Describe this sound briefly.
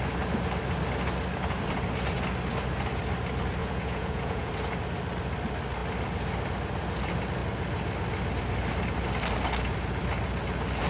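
Isuzu Cubic city bus's V8 diesel engine running steadily while the bus is under way, heard from inside the cabin.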